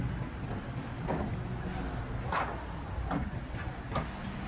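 Workshop noise: a steady low mechanical hum with four sharp, irregularly spaced knocks, the loudest about halfway through.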